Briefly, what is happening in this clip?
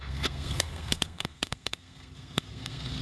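A small firework going off on pavement.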